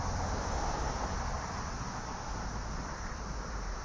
Soundscapes > Other
Kentucky Route 956 #1
Traffic on Kentucky Route 956, recorded where it crosses Silver Creek, just north of Berea, Kentucky USA. Recorded on 5 June2025 beginning at 13:49. Various cars, trucks, etc. Birds, frogs (at the creek) and insects (mostly cicadas). Microphone was on the south side of the road pointing north across the road. Westbound traffic moves right to left. On the right, is a pavement transistion from blacktop (the road) to textured concrete (the bridge). Mic was a Josephson C700S, configured as MS, converted to stereo in post. Recorder was a Sound Devices MixPre 10 II. Note on geolocation: At the time of uploading, the satellite photo shows the location in a field because the satellite photo used was taken before the extension of KY 956 was completed.
ambience, automobiles, birds, cars, field-recording, frogs, insects, traffic, trucks